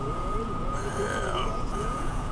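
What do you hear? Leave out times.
Steady road and engine noise inside a vehicle cab at highway speed.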